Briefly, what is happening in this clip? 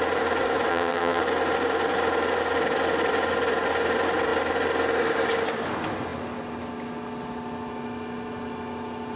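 Metal lathe running with a steady gear whine while a chamfer tool lightly cuts the corners of bronze crosshead shoes.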